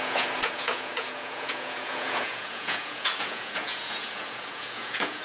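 Kitchen handling noises of working dough by hand: scattered knocks and clicks, hands rustling through flour in a metal bowl, and dough being patted on the counter near the end. A faint hum stops a little before halfway.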